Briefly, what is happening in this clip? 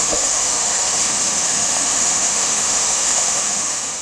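Marinated mutton mince hitting hot oil and tomato masala in a frying pan, sizzling loudly and steadily.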